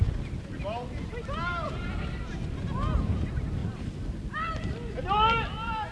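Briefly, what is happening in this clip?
High-pitched voices shouting and calling out in short bursts at a football match, over a steady low rumble.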